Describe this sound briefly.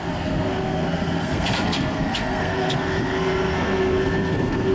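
Skid steer loader engine running steadily under load, driving the hydraulic drum of a landscape rake as it works over soil and turf, with scattered clicks and knocks.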